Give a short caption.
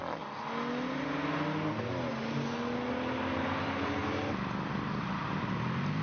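Performance cars accelerating hard past one after another, among them a Porsche 718 Cayman GT4 RS. The engine notes climb in pitch and drop sharply at each upshift, many times over.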